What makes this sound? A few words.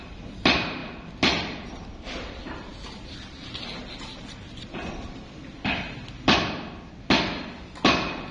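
hammer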